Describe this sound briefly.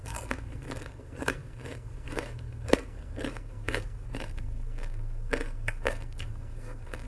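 Close-miked biting and chewing of pork cracklings, with many irregular sharp crunches, over a steady low hum.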